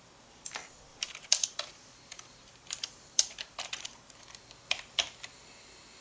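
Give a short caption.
Computer keyboard keystrokes, irregular sharp clicks singly and in small clusters, as a calculation is typed in.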